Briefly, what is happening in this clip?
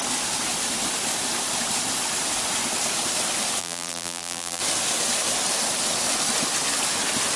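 Small woodland brook flowing, a steady even rush of water.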